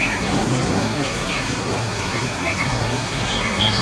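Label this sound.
jet airliner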